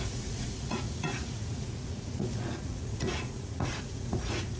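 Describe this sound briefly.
Black slotted spoon stirring and scraping a thick fish-cake mixture in a nonstick skillet, with irregular taps of the spoon against the pan over a faint sizzle.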